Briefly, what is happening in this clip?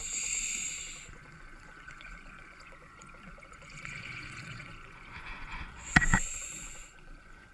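Open-circuit scuba regulator breathing heard underwater.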